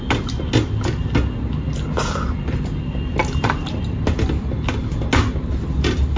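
Fingers scraping and gathering leftover dal from a stainless steel plate, with soft wet squishes and scattered small clicks. One sharper click comes about two-thirds of the way through.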